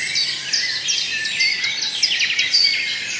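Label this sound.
birds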